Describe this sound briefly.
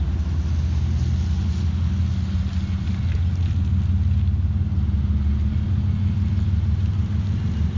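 CSX diesel locomotive hauling a loaded coal train, its engines a steady low rumble as it approaches. Its air horn sounds several notes at once.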